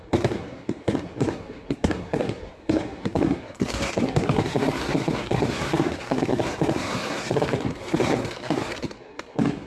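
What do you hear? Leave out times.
Aerial fireworks bursting overhead.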